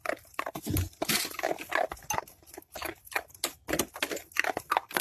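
A beagle biting at icicles, giving a quick, irregular run of short crunches and snuffles.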